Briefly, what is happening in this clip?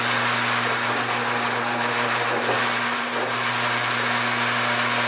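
Drill press running with a steady motor hum, its 3/16-inch bit cutting holes through a knife tang for the handle-scale fasteners.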